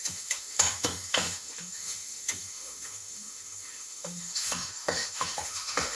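Wooden spatula stirring spinach in a metal pot, knocking and scraping against the pot's sides in irregular strokes, over a steady sizzle of the frying greens.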